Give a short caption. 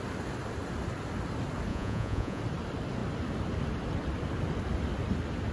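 Mountain creek rushing over rocks and small cascades: a steady wash of water.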